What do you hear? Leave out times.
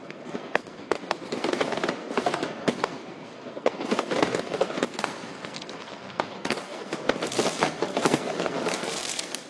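Many fireworks going off at once: a continuous run of sharp bangs and pops over constant crackling.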